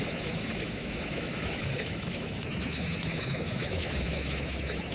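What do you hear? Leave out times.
Steady rush of flowing water from a river weir, with faint rustling and small ticks from a nylon cast net being picked over by hand.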